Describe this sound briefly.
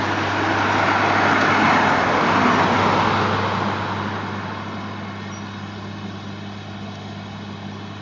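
Large diesel engine running steadily at constant revs.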